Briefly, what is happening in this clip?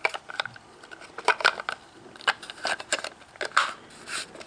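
Plastic battery carrier loaded with AA batteries clicking and rattling as it is pushed into the plastic pistol-grip handle of a Boots Comet 121 Super 8 camera: many irregular sharp clicks and clacks.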